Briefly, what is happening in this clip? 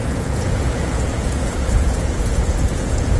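Torrential rain pouring steadily onto the pavement and roofs in a thunderstorm.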